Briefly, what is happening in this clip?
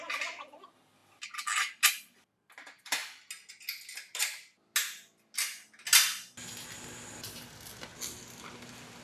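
A run of sharp metal clanks and taps as steel brackets and steering parts are fitted onto a steel tube frame.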